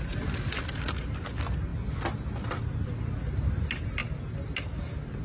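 Half a dozen scattered sharp clicks and clinks of a metal serving spoon against a steel momo steamer and its serving ware, over a steady low street rumble.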